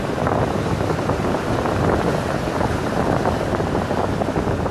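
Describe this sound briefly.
Waves breaking and surf washing up a pebble beach, with wind buffeting the microphone; a steady, fluctuating rush with no distinct strokes.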